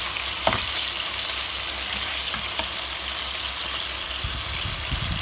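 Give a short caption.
Pork shoulder steaks sizzling steadily in hot oil in a nonstick frying pan. A few sharp clicks of metal tongs against the pan come as the steaks are lifted and turned.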